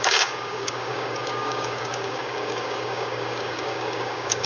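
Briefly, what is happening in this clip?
Small metal spray-gun parts and tools clicking and clattering as the gun's trigger is taken off.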